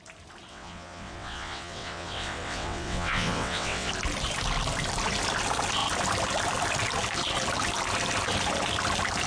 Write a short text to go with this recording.
Ambiente del patio de la Casa Invisible, Centro Cultura de Gestion Ciudadana